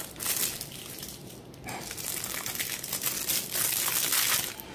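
Clear plastic wrapping on a pack of photo paper crinkling in irregular bursts as it is handled and worked open, thinner about a second in and busier toward the end.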